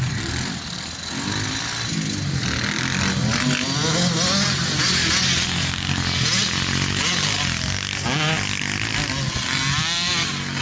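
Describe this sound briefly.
Small dirt bike engines revving up and down as several pit bikes ride around a dirt track, the pitch rising and falling as they accelerate and pass.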